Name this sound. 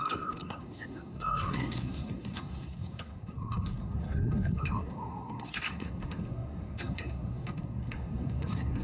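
whistling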